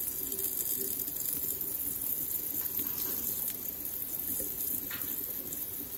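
Gallium reacting with leftover water inside an aluminum can, fizzing as a steady hiss.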